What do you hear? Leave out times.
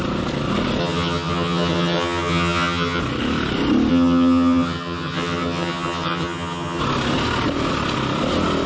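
Off-road motorcycle engine racing along a trail, revving up and down constantly through the throttle changes.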